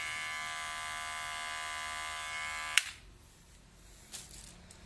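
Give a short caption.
Kemei cordless hair clipper running with a steady buzz.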